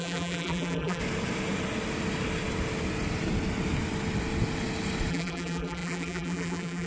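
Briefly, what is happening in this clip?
Kubota rice combine harvester running while it harvests rice: a steady engine hum with constant whining tones, growing gradually fainter as the machine moves away.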